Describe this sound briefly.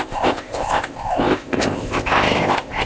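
Close-miked crunching and chewing of ice chunks coated in matcha powder: many sharp cracks in quick succession, with short pauses between bites.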